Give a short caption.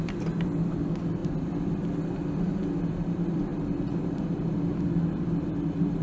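Steady low hum of a forge blower running.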